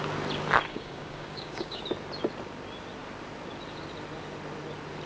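Riverside ambience under steady camcorder hiss and a low hum, with scattered faint high chirps and one short sharp click about a second in.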